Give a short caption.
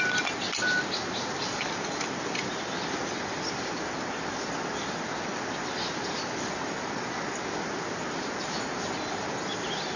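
Steady outdoor ambience with faint bird chirps.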